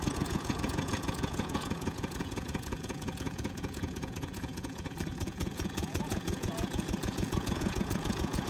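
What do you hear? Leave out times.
Stationary single-cylinder diesel pumpset engine running steadily, a rapid even chugging, driving a belt-driven borewell water pump.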